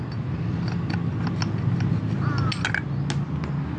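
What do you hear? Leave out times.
Scattered light metallic clicks and clinks, about half a dozen, as a metal cap is fitted by hand onto a brush cutter's nylon-line trimmer head and the lines are seated in their slots. Underneath is a steady low hum.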